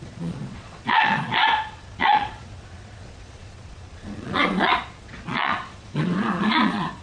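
Borzoi puppies barking and growling in play-fighting. Three sharp barks come about a second in, then rougher barks and a stretch of growling near the end.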